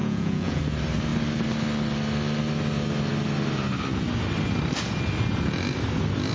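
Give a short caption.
Motorcycle engines running as a caravan of motorcycles and a car rolls past, with a steady engine hum throughout.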